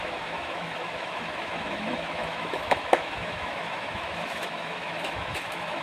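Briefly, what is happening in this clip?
Clicks and light clatter of a clear plastic jewellery box and jewellery being handled.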